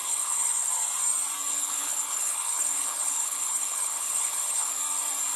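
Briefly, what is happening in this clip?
Vevor ultrasonic vinyl record cleaner running: a loud, steady high-pitched whine over a hiss, with a faint low hum that keeps coming and going.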